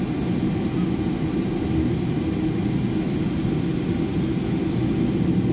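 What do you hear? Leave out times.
Boeing 777-300ER's GE90 jet engines heard from inside the cabin. They spool up.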